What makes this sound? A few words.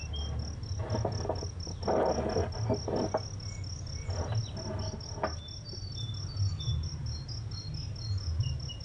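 cricket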